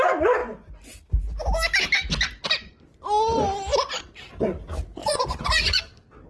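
A six-month-old baby laughing in repeated bursts of giggles and laughs.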